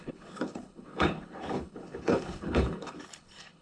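Hands handling a G&G PRK9 airsoft gun: light rubbing and rustling of its parts, with three sharp clicks or knocks about a second apart.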